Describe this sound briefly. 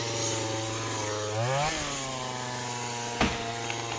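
Chainsaw engine running.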